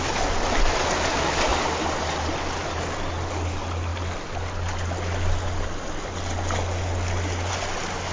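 Sea water washing and splashing against the rocks of a jetty, over a steady low rumble.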